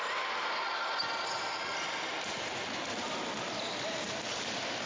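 Basketball bouncing on a wooden gym court as it is dribbled during a game, amid players' and spectators' voices.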